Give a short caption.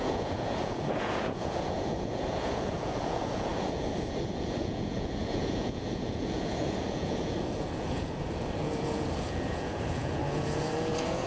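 Ski-Doo snowmobile engine running at speed under a loud, steady rush of wind and track noise.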